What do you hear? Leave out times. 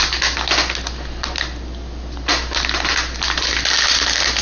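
Crinkling and crackling of a plastic-wrapped tube of biscuits being handled and turned over in the hands, in irregular bursts of rustle and clicks.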